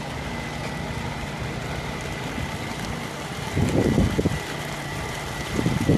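An engine running steadily with a low hum, interrupted about three and a half and five and a half seconds in by two short bursts of wind buffeting the microphone.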